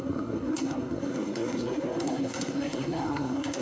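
Chapati frying in a nonstick pan: a steady low sizzle with a few light clicks of a spatula against the pan.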